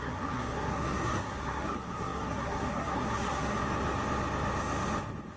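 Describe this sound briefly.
Passing HST train: the coaches roll by with a high hiss and scattered clicks from the wheels on the rails.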